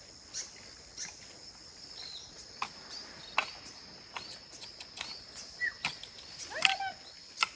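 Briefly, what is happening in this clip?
Steady high-pitched drone of insects such as crickets, with scattered sharp taps and knocks.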